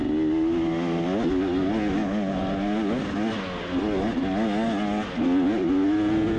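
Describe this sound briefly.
Off-road racing motorcycle engine revving up and down repeatedly as the bike is ridden hard through a trail section.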